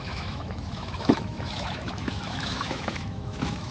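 Rustling and knocking as a woven plastic sack is handled and plastic bottles are taken out and set down on the ground, with a sharp knock about a second in.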